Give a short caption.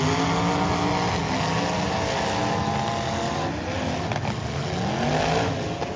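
Several demolition derby cars' engines running and revving hard.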